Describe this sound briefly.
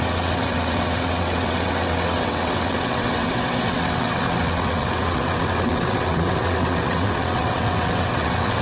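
Caterpillar E120B hydraulic excavator's diesel engine running steadily under work, digging and loading a dump truck.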